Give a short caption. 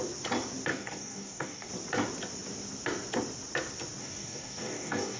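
Screwdriver turning out the screw that holds the rifle's action in its wooden stock.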